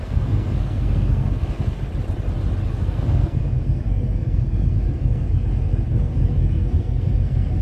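Boat engine running with a steady low drone, heard on board, under a higher hiss that drops away about three seconds in.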